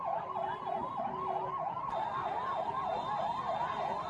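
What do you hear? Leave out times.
Emergency-vehicle siren in a fast yelp.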